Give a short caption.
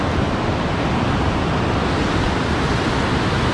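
Whitewater rapids of the Niagara River rushing, a steady loud wash of water noise.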